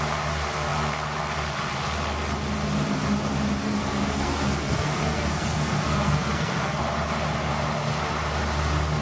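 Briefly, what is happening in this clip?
U.S. Navy LCAC air-cushion hovercraft running under power, its gas turbines and big shrouded propellers making a steady roar with a low droning hum, mixed with the rush of the spray it throws up.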